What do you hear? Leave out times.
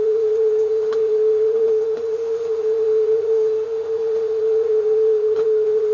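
Vacuum cleaner motor running with a steady, single-pitched hum.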